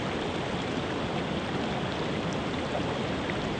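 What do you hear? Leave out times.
Creek water running steadily over a small riffle, an even rushing sound.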